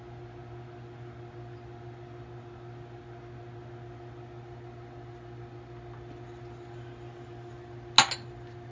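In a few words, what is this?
glass beaker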